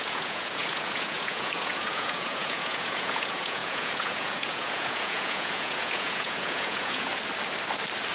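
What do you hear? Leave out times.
Steady rain falling on forest leaves: a dense, even hiss with many single drops ticking through it.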